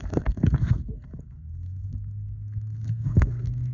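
Underwater audio from a swimmer's camera: water crackling and bubbling around the lens for about the first second, then a steady low hum through the water, with a sharp click about three and a half seconds in.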